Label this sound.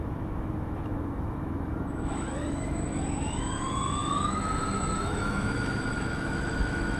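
model aircraft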